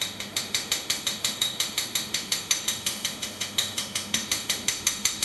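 Olive oil and squid ink whisked with a small metal spoon in a small glass bowl to emulsify them: the spoon clicks against the glass in a fast, even rhythm of about seven strokes a second.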